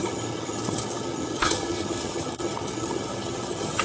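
A metal spoon stirring raw minced chicken mixture in a plastic tub, with a few sharp clicks as the spoon knocks the container, the loudest about one and a half seconds in and another near the end, over a steady low hum.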